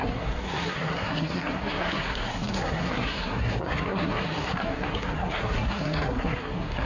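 Sea water slapping and splashing against a rowed inflatable dinghy, with wind on the microphone. A steady low hum runs under it and stops near the end.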